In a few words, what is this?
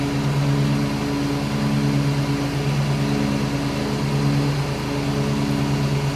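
lawn mower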